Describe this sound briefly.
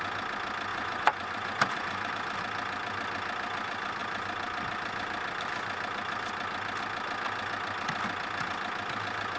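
Fiat Ducato camper van's engine idling steadily, with occasional light knocks and scrapes from a snow brush clearing the windscreen.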